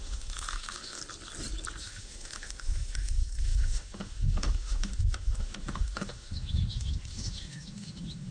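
Just-boiled water poured from a camping kettle into a plastic cup of tea, splashing over a spoon and tea bag. Wind rumbles unevenly on the microphone underneath, in gusts.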